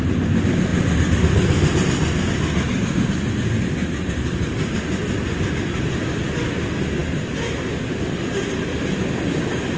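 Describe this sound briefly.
BNSF freight train cars, tank cars and autoracks, rolling past: a steady rumble and rush of steel wheels on the rails with a high hiss.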